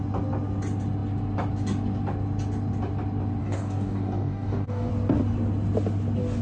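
Steady hum of kitchen machinery with scattered light clicks and clinks from a metal egg-wash cup, its lid and a pastry brush being handled. There is a sharp knock about five seconds in and another clink about a second and a half later.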